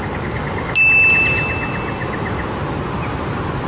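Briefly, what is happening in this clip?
Blue-faced honeyeater calling: loud, repeated piping notes in groups of three or four, with a quicker, softer run of notes first and pauses between groups.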